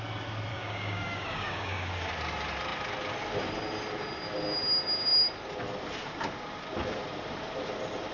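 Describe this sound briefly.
Diesel engine of a heavy truck passing over the level crossing.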